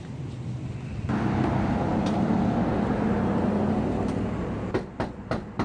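A loud stretch of passing traffic noise that starts abruptly and fades, followed near the end by four quick knocks on a front door.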